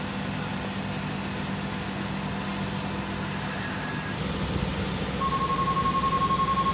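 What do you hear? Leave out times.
Steady low hum of an idling vehicle engine.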